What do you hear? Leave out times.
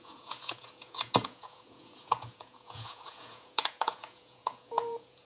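Small plastic buttons and hold switch of a Panasonic RQ-SX30 personal cassette player clicking irregularly as they are pressed and slid, with handling rustle. A faint steady tone runs underneath.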